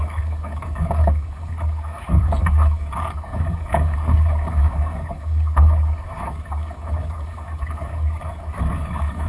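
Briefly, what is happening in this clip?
Wind buffeting the microphone as a low, gusting rumble, over water washing and slapping along the hull of a Lightning sailboat under way, with a few sharp knocks or splashes.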